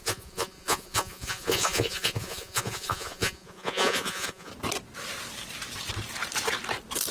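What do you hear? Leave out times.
Slime being poked, pressed and squeezed by hand: a string of sharp pops and clicks from trapped air, some in quick runs, with stretches of softer crackling and squishing later on.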